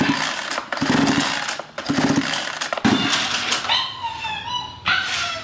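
Four harsh, rough bursts of about a second each, then high, wavering whines from a dog, gliding up and down in pitch over the last two seconds.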